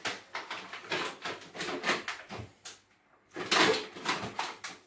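Rummaging through kitchen things: a quick run of knocks, clatters and rustles as items are moved about and handled, with a short pause about three seconds in.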